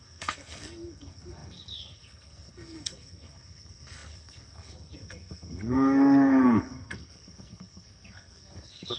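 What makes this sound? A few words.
cow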